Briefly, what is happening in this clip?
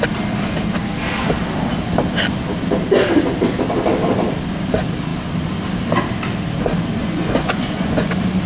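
Large kitchen knife chopping seared beef steak on a wooden cutting board: short, irregular knocks of the blade on the board over a steady hiss.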